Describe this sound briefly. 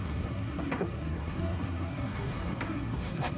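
Scattered sharp metallic clicks and taps from tools and bolts being fitted at a car's transmission bellhousing, over a steady low rumble.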